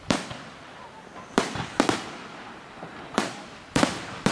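Aerial fireworks shells bursting in a quick, irregular series of sharp bangs, about eight in under five seconds, some in close pairs, each trailing off briefly.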